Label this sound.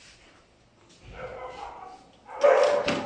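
dog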